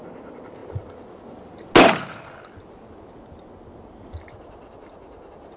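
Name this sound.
shotgun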